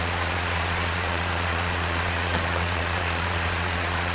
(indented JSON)
{
  "title": "Poznan, Mateckiego street - unreadable cd",
  "date": "2019-04-30 11:46:00",
  "description": "domestic recording. a sound that used to be almost an everyday experience but now becoming more and more obsolete. I'm getting rid of my old laptop. It's the last device I have with a cd drive. You can hear the sound of an unreadable cd. The drive is trying to access the files but it struggles and in the end just spins really fast endlessly. seems like I won't get to hear this any more. (roland r-07)",
  "latitude": "52.46",
  "longitude": "16.90",
  "altitude": "100",
  "timezone": "Europe/Warsaw"
}